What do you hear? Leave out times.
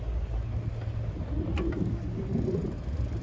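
Steady low rumble of a small vehicle rolling slowly along a paved lane.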